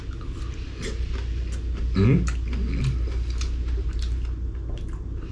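Chewing a mouthful of sushi roll, with many small, irregular wet clicks and smacks of the mouth.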